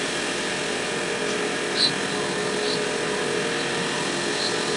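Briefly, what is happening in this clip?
CNC-converted Precision Matthews PM-30MV mill thread-milling a pre-drilled hole in a brass bar with a 1/4-20 three-flute thread mill: a steady machine hum with several held tones.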